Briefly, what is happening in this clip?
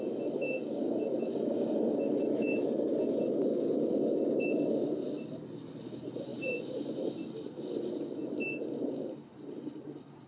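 Short, high single-pitch beeps from a KingSong electric unicycle's alert.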